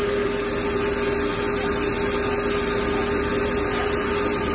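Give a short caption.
Airbrush hissing as paint is sprayed, pausing briefly now and then when the trigger is let off, over a steady hum.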